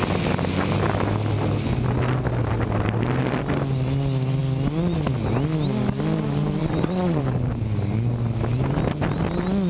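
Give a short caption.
DJI F450 quadcopter's brushless motors and propellers buzzing loudly, heard from its onboard camera.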